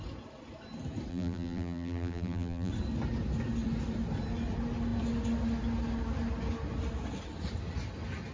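Freight train's diesel-electric locomotives passing close by, a deep engine rumble that swells about half a second in with a steady hum through the middle, followed by the steel wheels of tank cars rolling past.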